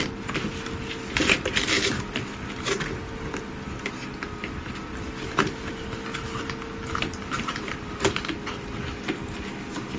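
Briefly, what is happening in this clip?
Scattered taps, scratches and rustles of a corgi puppy and a kitten playing over a small cardboard box: paws and claws scraping the cardboard and mat, and the puppy mouthing the box edge. A faint steady hum runs underneath.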